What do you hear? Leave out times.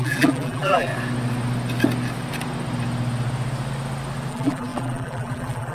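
Heavy trailer tire and steel wheel being worked onto its hub, giving a few short metallic knocks and clunks, over a steady low mechanical hum.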